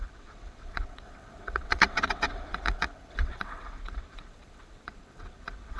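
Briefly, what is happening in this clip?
Mountain bike rattling and clicking over a bumpy dirt trail, heard from a camera the rider is wearing, with wind rumbling on the microphone.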